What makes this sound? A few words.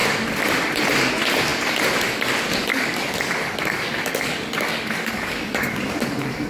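audience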